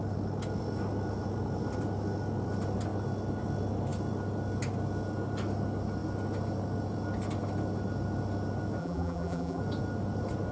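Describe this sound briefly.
Tumble dryer running on a timed dry programme: a steady low hum from the motor and drum, with a faint steady whine. Scattered light clicks and taps come from the load tumbling in the drum.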